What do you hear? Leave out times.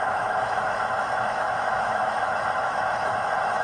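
HO-scale Bachmann diesel locomotive's DCC sound decoder, through its small onboard speaker, playing a diesel engine idling steadily.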